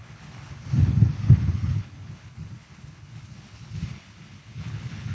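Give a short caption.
Low, muffled rumbling and shuffling in uneven patches.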